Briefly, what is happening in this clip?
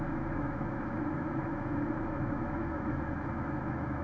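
Steady road and engine noise inside a Porsche Cayenne S driving on a snow-covered highway: a continuous low rumble with tyre noise, unchanging throughout.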